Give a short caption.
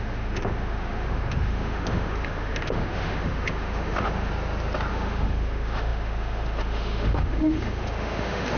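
A Kia Sportage idling, heard from inside the cabin as a steady low hum, with scattered clicks and knocks from controls and handling.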